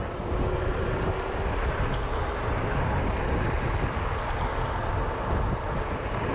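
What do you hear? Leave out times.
Wind rushing over the microphone and tyre rumble from a Varla Pegasus electric scooter ridden fast downhill.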